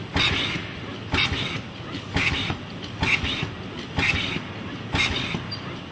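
Overhead pick-and-place robot cycling about once a second, each cycle a short burst of hiss, over the steady running of the conveyor machinery.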